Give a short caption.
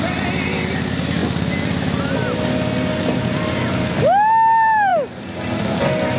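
Several old kickstart motorcycles running together in a steady low rumble.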